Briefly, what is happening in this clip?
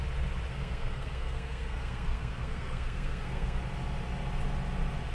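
Isuzu Elf Giga microbus's diesel engine running under way with road noise, heard from inside the cab as a steady low drone.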